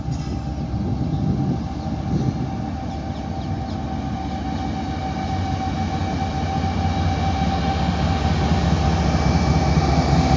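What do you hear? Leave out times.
WDG4G diesel-electric freight locomotive approaching and passing close by.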